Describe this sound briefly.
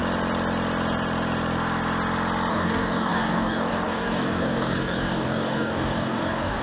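Homemade bandsaw mill's Kohler engine running steadily as the band blade saws along a log.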